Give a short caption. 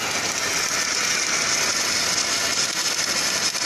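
An automatic longitudinal seam welder at work.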